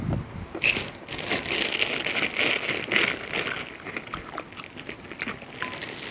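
A clear plastic bag of crackers crinkling and rustling as a hand reaches in and pulls crackers out. The crinkling starts about half a second in and stops shortly before the end.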